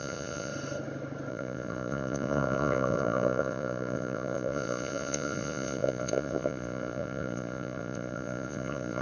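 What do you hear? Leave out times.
Underwater sound of a scuba diver breathing through a regulator, heard through the camera housing.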